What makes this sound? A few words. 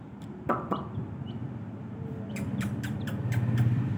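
chick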